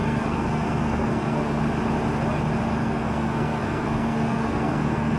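Heavy earthmoving machine's diesel engine running steadily at a constant pitch.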